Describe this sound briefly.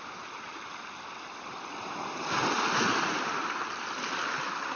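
Sea waves washing onto a shore.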